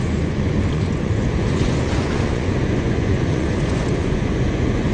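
Steady rush of water pouring through an open dam spillway, mixed with wind buffeting the microphone.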